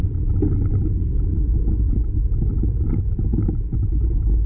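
Steady low rumble of wind buffeting the microphone of a camera riding on a moving bicycle, with faint scattered light clicks and rattles.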